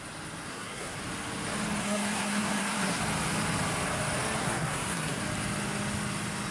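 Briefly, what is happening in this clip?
John Deere 8R-series tractor diesel engines running under load, pulling mounted reversible ploughs through the soil.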